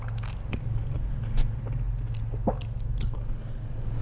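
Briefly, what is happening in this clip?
Close-miked chewing of a mouthful of spaghetti: irregular wet smacks and clicks of the mouth over a steady low hum.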